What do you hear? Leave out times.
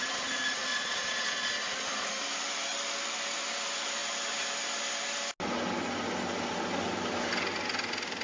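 WEN benchtop band saw running and cutting through a bar of iron stock, a steady whir with the blade hissing in the metal.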